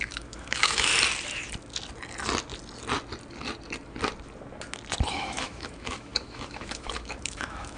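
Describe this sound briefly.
Crunchy bites into a breaded fried chicken leg's crisp coating, with chewing in between, close to the microphone. The crunches come irregularly, some much louder than others.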